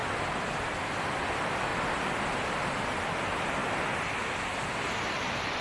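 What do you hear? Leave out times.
Heavy rain pouring down steadily, a dense, even hiss.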